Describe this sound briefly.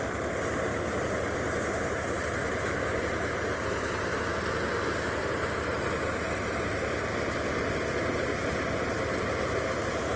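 Tractor-driven thresher running steadily as chickpea plants are fed into it: the tractor engine and the thresher's spinning drum make a continuous, even mechanical din with no pauses.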